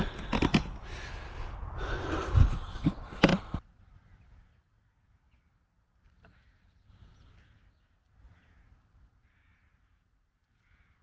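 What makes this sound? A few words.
camera handling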